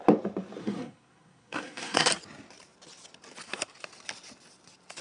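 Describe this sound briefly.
A paper slip rustling and crinkling as it is handled, with scattered light clicks and taps of plastic toy figures being moved on a tabletop.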